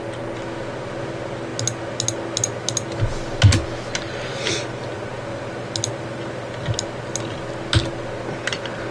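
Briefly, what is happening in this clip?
Scattered computer mouse clicks and keyboard key presses, about a dozen irregular taps.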